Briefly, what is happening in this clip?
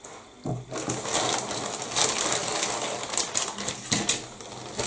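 Clear plastic bag crinkling and rustling as a grey plastic model-kit sprue is pulled out of it.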